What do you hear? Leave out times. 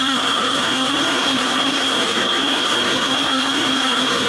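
Small electric blender running at a constant speed, a steady motor hum with a high whine, while oil is drizzled in to emulsify garlic and egg white into a creamy garlic sauce.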